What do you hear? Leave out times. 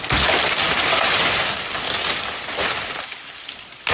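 Blade chopping at bamboo stems: three sharp strikes.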